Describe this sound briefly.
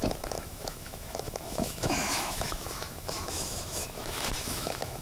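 Scattered light clicks and knocks of an aluminum rod and plastic bracket from a boat motor mount kit being handled and pushed together.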